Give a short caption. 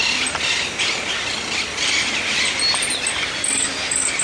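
Birds chirping and calling outdoors, many short high chirps and quick whistled glides overlapping, over a steady background hiss.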